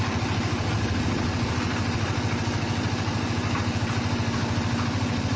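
The 10 HP Kirloskar air-cooled diesel engine of a 3/4-bag concrete mixer, running steadily with an even, rapid chug.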